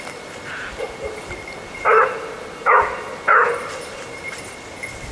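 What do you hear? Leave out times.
Basset bleu de Gascogne hound giving tongue while hunting a rabbit.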